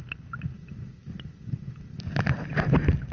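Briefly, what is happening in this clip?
River water heard through a phone's microphone sealed in a waterproof case and held underwater.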